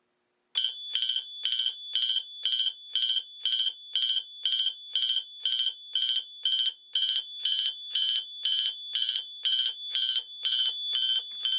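Wheelock MTWP-2475W multitone horn strobe, on its bell tone setting, sounding in march time, about two loud pulses a second: the fire alarm panel is in alarm. A steady high-pitched tone from the panel's onboard piezo buzzer runs underneath. It starts about a second in and is silenced at the end.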